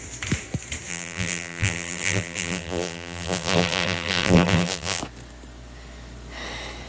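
Handling noise of a handheld phone being carried while walking: footsteps, rubbing and scattered clicks, with one sharp knock about four and a half seconds in.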